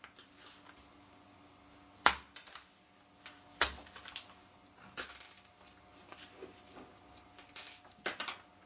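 Scattered sharp clicks and knocks of small hard parts being handled and set down: the opened plastic housings and parts of two cordless drill/drivers. The loudest knocks come about one and a half and three and a half seconds in, with lighter clicks later.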